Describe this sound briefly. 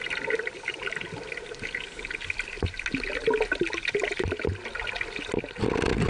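Water heard from an underwater action camera: a muffled, steady churning of water and bubbles from swimmers kicking and stroking just overhead.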